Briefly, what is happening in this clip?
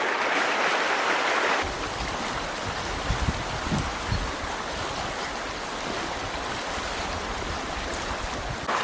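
Shallow trout stream rushing steadily over rocks and rapids.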